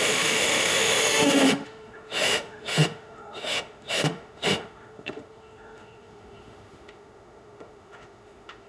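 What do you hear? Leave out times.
Power drill driving a mounting screw.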